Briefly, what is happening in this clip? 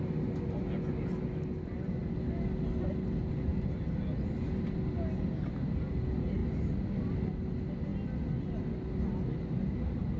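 Airliner cabin noise of an Airbus A321-231 taxiing, heard from a window seat over the wing: a steady rumble with a constant hum from its IAE V2500 engines at low taxi power.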